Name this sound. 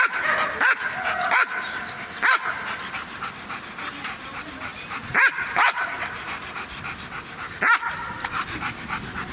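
dog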